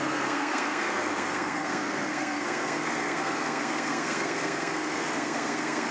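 Generac portable inverter generator running. Its engine note shifts in pitch over the first few seconds, then holds steady.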